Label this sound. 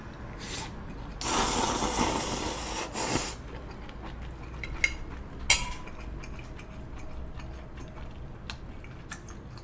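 eating noodles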